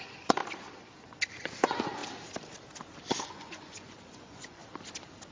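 Tennis rally: sharp racket strikes on the ball and ball bounces every second or so, with a short grunt from a player on several of the hits.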